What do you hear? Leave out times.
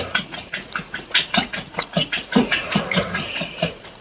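Two cats eating dry food from bowls: faint, quick crunching of chewing, with a few sharper clicks.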